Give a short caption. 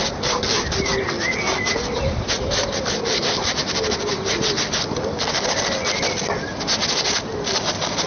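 Pure-bristle paintbrush scrubbing liquid rust converter into a rusty wrought-iron gate rail: a scratchy rubbing of bristles on metal, in uneven strokes.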